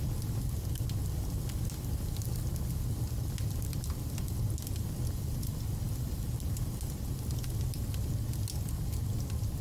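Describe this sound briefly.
Wood fire burning in a fireplace: a steady low rumble with frequent sharp crackles and pops.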